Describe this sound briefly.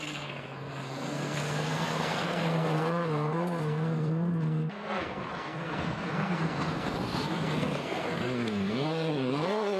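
Rally car engines at high revs on a gravel stage.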